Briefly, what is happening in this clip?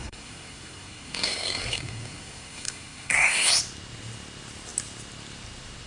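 A single sharp snip of wire cutters cutting through galvanized wire mesh (hardware cloth).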